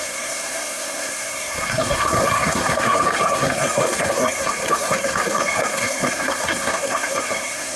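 Diver's exhaled air bubbling underwater: a dense gurgling, crackling rush of bubbles that starts about one and a half seconds in and lasts about six seconds, over a steady hiss.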